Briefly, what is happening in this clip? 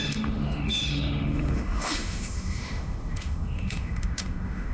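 A bird calling in series of short, clipped high notes, over a steady low wind rumble on the microphone.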